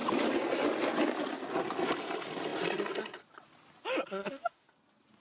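Loud rushing, scraping noise of a plastic sledge being towed behind a car over a slushy, icy road. It cuts off sharply about three seconds in, and a few short voice cries follow.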